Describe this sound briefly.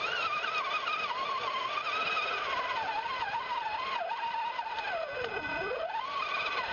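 Traxxas Summit RC truck's electric motor and geartrain whining as it drives over sand. The pitch climbs and drops with the throttle.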